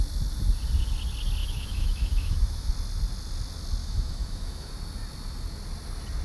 八里, Bali Dist., 新北市 - Traffic Sound
Traffic Sound, Cicadas cry, Bird calls
Sony PCM D50
New Taipei City, Taiwan